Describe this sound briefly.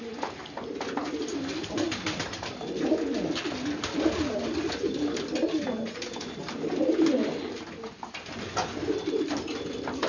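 Domestic pigeons cooing in a loft, several birds calling over one another in repeated warbling coos, with scattered sharp taps among them.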